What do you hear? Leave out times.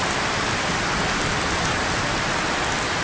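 Steady rain falling, an even hiss with no break.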